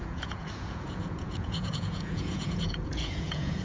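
A piece of rock scratching against a wooden stick as marks are engraved into it, in small uneven scrapes.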